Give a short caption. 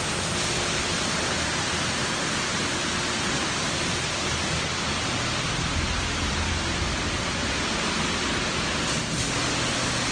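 Water spraying inside a D&S Super 5000 automatic car wash.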